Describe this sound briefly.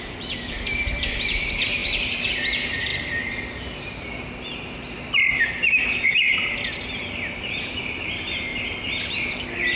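A spoon beating whipped coffee mixture in a mug, rapid scraping and clicking strokes against the mug's sides.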